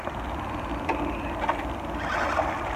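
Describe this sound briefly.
Toy RC car driving over a gravel driveway.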